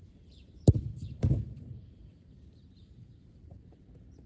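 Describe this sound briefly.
A football being struck, caught and landing on an artificial-turf pitch: about nine sharp, separate thuds, two pairs of them close together, over a low rumble.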